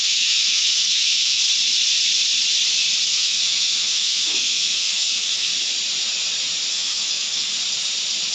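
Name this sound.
insects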